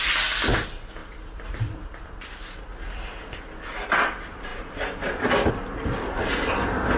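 Tap water running and stopping about half a second in, then a few sharp knocks and clicks of kitchen handling, the loudest about three and a half seconds in.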